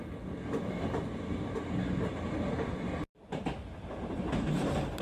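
Hankyu electric train running, heard from inside the front car: a steady rumble of wheels on rail. It breaks off abruptly about three seconds in, then picks up again with louder clattering near the end as the wheels cross points.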